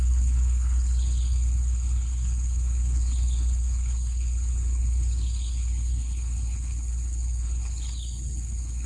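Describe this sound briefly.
Steady high-pitched drone of insects in the plantation, over a low rumble.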